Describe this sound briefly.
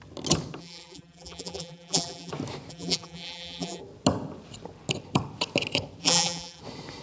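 Steel snap ring being worked back onto a G80 locking differential's side-gear assembly with snap-ring pliers: a series of sharp metallic clicks and small scrapes.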